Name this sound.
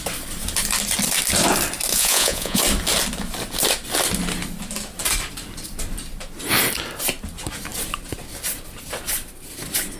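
trading cards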